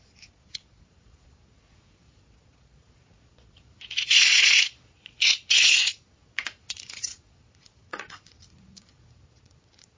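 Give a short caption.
Small plastic charms, sequins and sprinkles clicking and rattling as they are shaken out of plastic containers and dropped onto slime.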